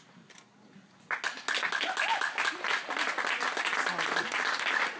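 A crowd of spectators applauding, breaking out suddenly about a second in and keeping up a steady, loud clapping.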